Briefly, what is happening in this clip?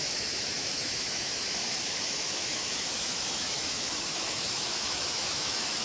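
Steady rushing roar of a waterfall, an even hiss of falling water with no breaks.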